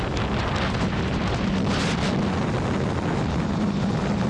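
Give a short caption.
A 2019 Suzuki GSX-R750's inline-four engine running while the bike is ridden, at a fairly steady pace.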